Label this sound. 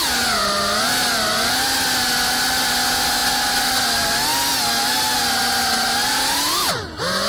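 FPV drone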